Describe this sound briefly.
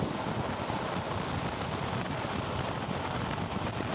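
Steady wind rushing over the microphone at the open window of a moving carriage, over the running noise of the diesel-hauled train.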